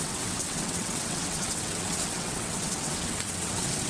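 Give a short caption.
Heavy rain falling steadily on wet pavement: a constant hiss dense with fine drop ticks, with a low rumble underneath.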